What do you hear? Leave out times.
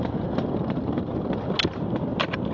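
Enduro dirt bike engine under way, its pitch climbing several times and falling back as the rider accelerates and eases off over rough ground.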